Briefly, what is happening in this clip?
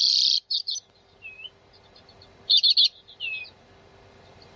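Common redpolls calling.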